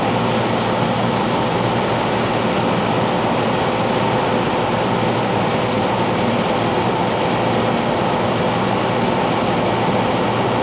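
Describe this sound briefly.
Cessna 210's piston engine and propeller in flight, heard inside the cabin as a steady drone with an even rush of air noise and a few steady hum tones.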